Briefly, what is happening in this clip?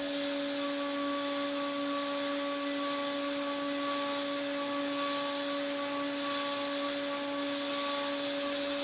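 CNC milling spindle turning at 17,000 rpm, with an ISCAR Chatter Free D4 end mill cutting C45 steel 9.8 mm deep.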